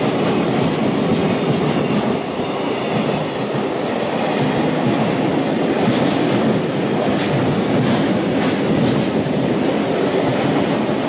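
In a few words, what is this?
freight train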